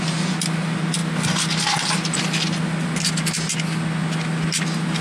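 Scattered light clicks and taps of small screws and hardware being handled, over a steady low hum.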